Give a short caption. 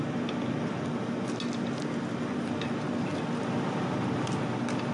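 Scattered small clicks and taps as grilled giant tiger prawns are picked apart with fingers and chopsticks on a glass plate, over a steady low background hum.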